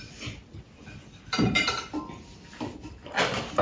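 A few light knocks and clinks of cutlery and plates on a dinner table, the sharpest one near the end.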